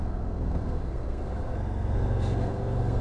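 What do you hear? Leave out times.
Harley-Davidson Street Glide Special's V-twin engine under way at road speed, with wind rush.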